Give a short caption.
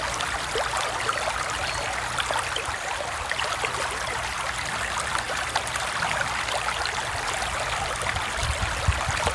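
Steady trickle of circulating aquarium water, a fine, even splashing that neither starts nor stops.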